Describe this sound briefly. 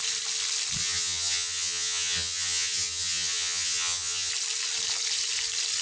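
Whole small cá chốt trâu catfish frying in hot oil in a small pan: a steady, dense sizzle. There are scattered light taps as chopsticks turn the fish against the pan.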